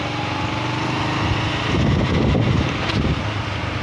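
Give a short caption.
Small motorbike's engine running while riding slowly, with wind noise on the microphone.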